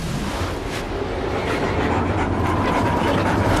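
Dogs panting, a rapid run of breaths that grows gradually louder, with a short rising vocal sound from a dog near the end.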